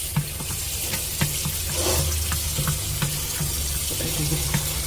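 Tap water running steadily into a sink and splashing over a pet turtle's shell as a hand rubs it, with scattered small clicks and splashes.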